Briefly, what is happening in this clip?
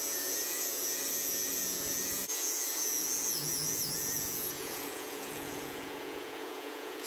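Angle grinder with a sanding disc running steadily, sanding the boat's transom.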